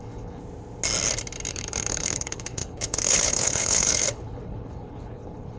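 Rotary dial of an antique candlestick telephone being dialed: a loud ratcheting whir starting about a second in, broken by a run of quick clicks in the middle, and stopping suddenly after about three seconds.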